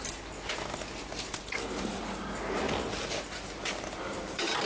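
Small eating sounds at a kitchen table: light clicks and rustles of food being picked apart by hand on a plate, with a short, loud burst of noise near the end.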